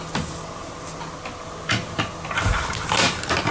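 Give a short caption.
Sparse clicks and taps of plastic K'nex rods and connectors being handled and set down on a wooden tabletop.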